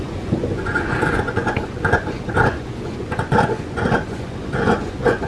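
Scissors cutting through a sewn fabric seam allowance, trimming it down to reduce bulk: a series of short, quiet snips beginning about half a second in.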